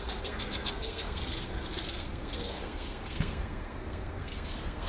XinLu Park, Taipei City - Park entrance
Birds singing, The woman's voice chat, Traffic Sound, Dogs barking
Sony PCM D50+ Soundman OKM II
Taipei City, Taiwan, 27 April 2014